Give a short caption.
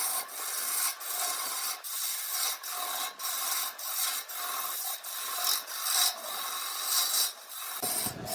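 Turning chisel cutting a large spinning wood blank on a wood lathe: a continuous rasping, shaving hiss broken by repeated sharp ticks.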